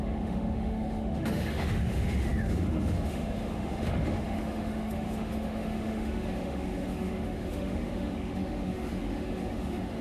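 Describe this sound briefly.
Steady hum of a C151 metro train standing at the platform.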